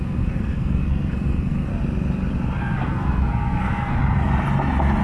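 A distant car engine running over a steady low rumble, growing louder and brighter from about two and a half seconds in.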